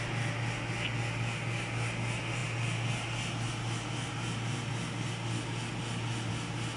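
Steady low hum with an even hiss: background room noise with no distinct event.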